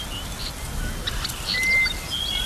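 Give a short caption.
Wild birds calling on the tundra.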